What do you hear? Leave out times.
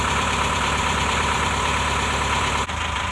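Narrowboat's diesel engine running steadily under way, a low even hum.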